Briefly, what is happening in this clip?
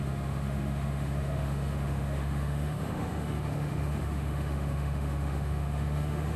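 Old combine harvester running in the wheat, its engine and threshing machinery going steadily.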